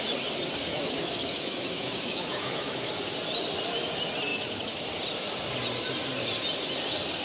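A dense chorus of many caged finches, greenfinches among them, chirping and trilling at once over the steady hubbub of a large exhibition hall.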